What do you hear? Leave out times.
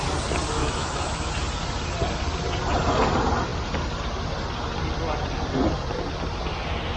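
A ready-mix concrete truck's diesel engine runs steadily at the pour, with a few sharp knocks and clatters of tools and distant voices of the crew.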